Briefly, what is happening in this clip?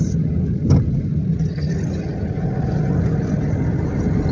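Car heard from inside the cabin while driving: a steady low rumble of engine and road noise.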